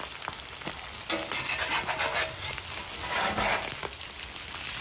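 Ground beef and cheese sizzling on a Blackstone flat-top griddle. From about a second in, a metal spatula scrapes and clicks across the steel griddle top several times as it slides under the sandwich.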